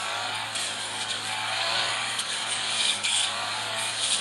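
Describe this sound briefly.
Engine brush cutter running steadily, heard from afar.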